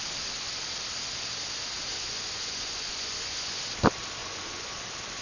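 Steady hiss of a low-quality camera recording with no speech. About four seconds in there is a single sharp click, where the hiss's faint high whistle ends and a new recording begins: an edit splice between shots.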